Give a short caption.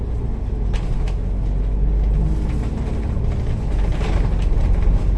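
Public bus heard from inside the passenger cabin on the move: a low engine drone that shifts in pitch a few times, with frequent rattles and knocks from the body.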